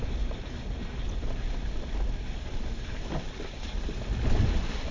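Toyota RAV4 on street tires driving over a snowy dirt trail, heard from inside the cabin: a steady low rumble of engine and tyres, with a louder jolt about four and a half seconds in.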